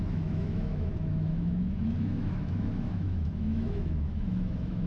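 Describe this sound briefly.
Dodge pickup's engine heard from inside the cab while the truck spins in snow.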